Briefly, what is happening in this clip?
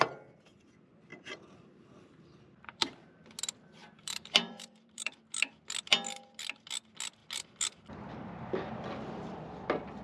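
Socket ratchet wrench clicking in quick runs as nuts are turned, with occasional louder metal clanks of tools against the steel parts.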